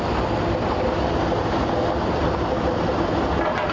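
Lottery draw machine running steadily: its air blower and the numbered balls rattling around inside the clear chambers.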